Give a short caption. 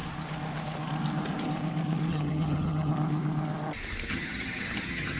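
Mountain bike ride heard from the bike.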